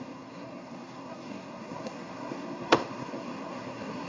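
Steady room tone with a low hum, picked up by the courtroom microphones, and one sharp knock or click about three seconds in.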